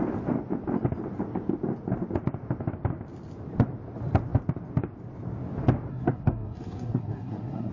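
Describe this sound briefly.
Fireworks display.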